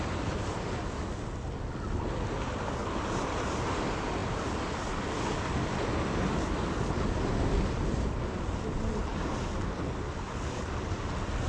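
Sea waves washing and breaking against the rocks of a breakwater, with wind buffeting the microphone; a steady mix of surf and wind.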